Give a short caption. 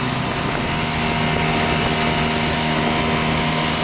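Small outboard motor driving an inflatable dinghy across open water, with water rushing past and wind on the microphone.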